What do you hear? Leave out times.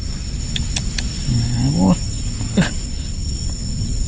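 Steady high-pitched insect drone, two even tones held throughout, over a low rumble, with a few faint clicks as the snare's string and sticks are handled.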